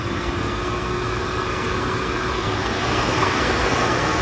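Broan exhaust fan on a display, switched on and running with a steady whir and hum, getting louder about three seconds in.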